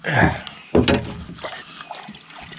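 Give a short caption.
Water splashing beside a small fishing boat, mixed with several sharp knocks on the boat.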